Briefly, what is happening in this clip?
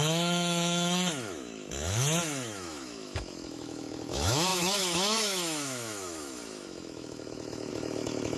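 Ported Stihl MS461 two-stroke chainsaw with a 36-inch bar running at full throttle through cypress, its engine pitch steady and slightly wavering under load.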